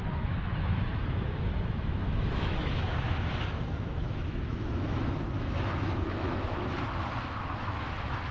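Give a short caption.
Boeing 737-800 airliner's CFM56-7B jet engines during the landing roll, spoilers up.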